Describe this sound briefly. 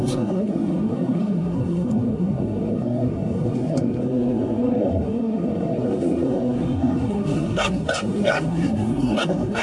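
BMW M240i's B58 turbocharged straight-six heard from inside the cabin under way, its revs climbing and dropping several times as the car accelerates and eases off.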